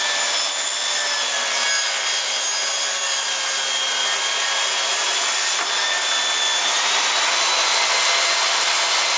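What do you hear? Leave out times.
DeWalt jobsite table saw running and ripping a long wooden board lengthwise along the fence. A steady high motor whine whose pitch sags slightly and recovers as the blade loads up in the wood.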